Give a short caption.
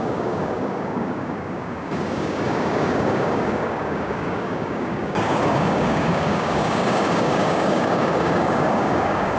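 Sea waves breaking and washing up a shingle beach.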